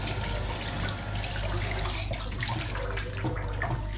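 Kitchen tap running into a sink while raw meat is rinsed by hand in a pan, water splashing steadily.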